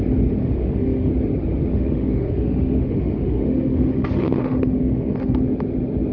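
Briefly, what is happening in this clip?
Cabin noise of a jet airliner taxiing: a steady engine rumble with a constant hum.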